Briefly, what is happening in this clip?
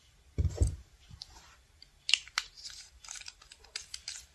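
Small handling sounds of a chrome radiator lockshield valve.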